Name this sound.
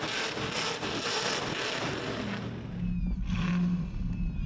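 truck engine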